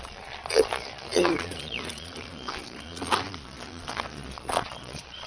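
Footsteps on a sandy, gravelly dirt path: soft, irregular steps at a walking pace.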